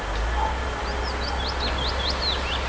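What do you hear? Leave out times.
Low, steady engine rumble of heavy diesel machinery at the quarry siding.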